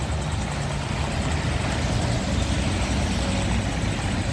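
Steady low rumble of street traffic, with a vehicle engine running.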